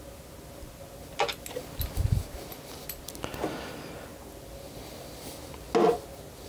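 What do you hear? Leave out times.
Hands fitting a plastic engine cover over a Ford Sigma engine and handling the oil filler cap: scattered clicks, taps and light knocks of plastic, with short pauses between.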